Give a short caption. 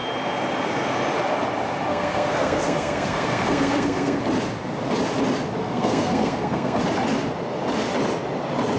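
A high-speed container freight train approaches and runs through the station.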